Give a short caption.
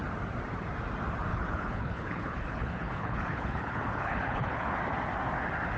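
Low, steady drone of a loaded inland motor cargo barge's engine under way.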